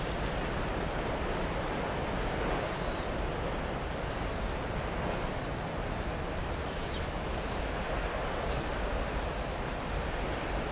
Royal National Park, NSW, Australia - Picking up my microphone in the coastal forest in the morning
A few minutes of the morning ambience as you slowly start to hear me enter up the hillside to collect my recording. A quick check of the recorder, it worked? Yes! (I've come to pick up my recorder before only to find that I didn't set it up properly and it only recorded a few hours which has been very dissapointing!)
Recorded with an AT BP4025 into a Tascam DR-680.
BixPower MP100 was used as an external battery, it still had about half it's battery life left when I picked it up the next morning.